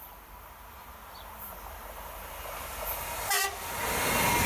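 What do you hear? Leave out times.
Greater Anglia Stadler FLIRT multiple unit approaching and passing at speed.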